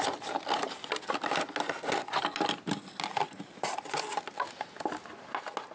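Cardboard and clear plastic blister packaging of a toy monster truck being pulled apart by hand: irregular crinkles, clicks and rustles.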